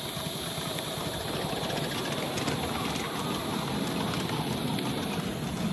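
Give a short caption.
5-inch gauge Polly Trojan live-steam locomotive, fitted with a Kordina exhaust, working along under steam with a rapid, even beat from its exhaust and its wheels running on the rails.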